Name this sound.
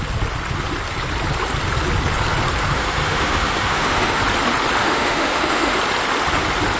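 water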